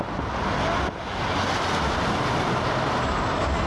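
Aerial fireworks display heard from shore: shell bursts under a dense, steady wash of noise. The sound drops off sharply about a second in, then builds back up.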